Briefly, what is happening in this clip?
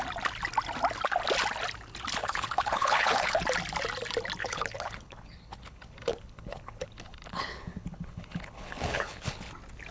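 Stream water splashing and sloshing in repeated bursts as a large fish is rinsed by hand in the shallows, with short quieter pauses between bursts.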